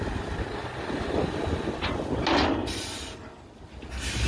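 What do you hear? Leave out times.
Diesel engine of a tipper semi-trailer truck running as it creeps forward with its body raised, tipping its load of soil.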